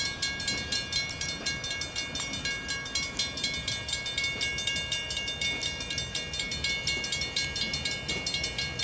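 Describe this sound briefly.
Federal Signal mechanical railroad-crossing bell ringing continuously.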